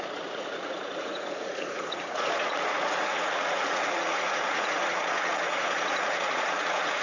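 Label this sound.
ambience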